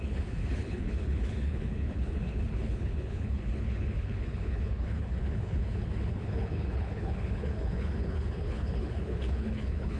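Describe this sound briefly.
A CSX manifest freight train's cars rolling past: a loud, steady rumble of steel wheels on rail, with clicking as the wheels cross rail joints.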